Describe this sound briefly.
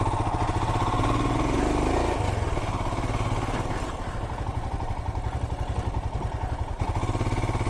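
Royal Enfield Himalayan's single-cylinder engine running just after start-up.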